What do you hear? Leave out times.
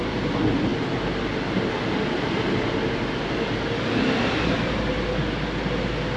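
Lifted Jeep on 37-inch tyres creeping through a narrow rock mine tunnel: a steady engine and tyre rumble.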